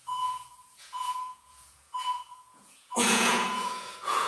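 Interval timer counting down the end of a work set: three short beeps about a second apart, then a longer final beep. A man's heavy exhale after the exercise comes with the final beep and is the loudest sound.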